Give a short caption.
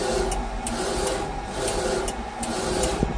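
UV flatbed printer (NC-UV0406) shuttling its print-head carriage back and forth across the bed while printing. Each pass is a motor whine and rail noise.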